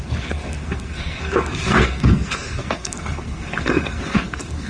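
Close-miked mouth sounds of chewing chocolate cake roll: soft wet clicks and smacks at irregular intervals, with a louder, deep knock about two seconds in.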